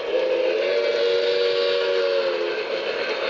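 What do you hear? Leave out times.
The onboard sound system of a Lionel O-gauge Strasburg #89 2-6-0 model steam locomotive blowing its chord steam whistle in a long, long, short, long pattern, the grade-crossing signal. Each blast dips in pitch as it ends. After the last blast a steady rushing running sound continues as the engine moves along the track.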